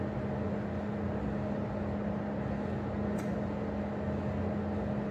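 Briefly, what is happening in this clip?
Steady mechanical hum with a low drone.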